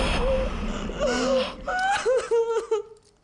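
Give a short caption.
A man groaning and wheezing in pain from a glass-shard wound in his side, strained moans and gasps that waver and slide up and down in pitch, broken by short pauses.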